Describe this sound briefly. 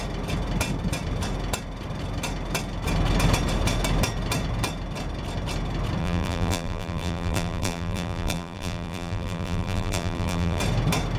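Farmall Super H tractor's four-cylinder engine idling steadily out of its vertical exhaust stack. A rapid run of clicks rides over the engine note, from the hinged rain-cap flapper bouncing on the exhaust pulses.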